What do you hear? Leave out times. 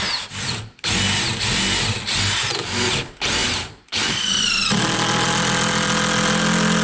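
Cordless power drill boring quarter-inch pilot holes through wooden shims into the ladder frame and joist in several short stop-start bursts, its motor whine falling each time it stops.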